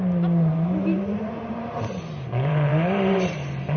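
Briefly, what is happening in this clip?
Off-road buggy's engine revving, its pitch rising and falling several times as the throttle is worked.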